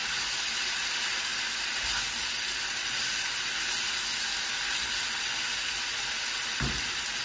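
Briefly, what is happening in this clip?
Diced chicken breast, onion and red and green peppers sizzling in a nonstick frying pan as they are sautéed and stirred with a spatula.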